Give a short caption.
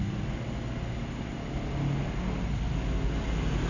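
Low, steady rumble of a running engine, wavering a little in pitch.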